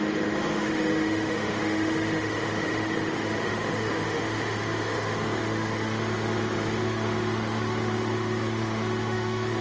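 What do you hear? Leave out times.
Heavy snow-clearing machinery running steadily, a continuous engine hum with a few tones that drift slightly in pitch.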